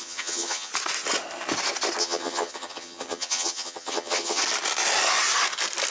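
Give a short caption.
Clear plastic wrapping crinkling and rustling as a white foam packing case is handled and pulled open.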